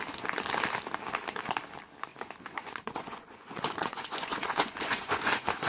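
Crinkling and rustling of glossy striped gift wrap as hands unwrap a parcel, in dense irregular crackles that ease off for a moment in the middle and pick up again near the end.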